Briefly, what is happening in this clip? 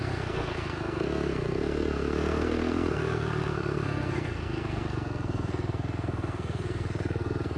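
Dirt bike engine running as the bike is ridden on a trail, its pitch rising and falling with the throttle.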